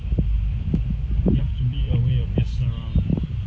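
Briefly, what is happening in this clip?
A heavy low rumble of wind buffeting a moving camera's microphone, with irregular thumps and short bursts of muffled, indistinct voice.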